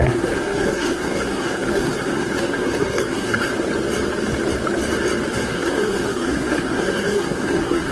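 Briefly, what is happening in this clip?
Human-powered pedal boat under way: steady whirring of its bicycle-chain and sprocket propeller drive as it is pedalled, with four sharp clicks or knocks.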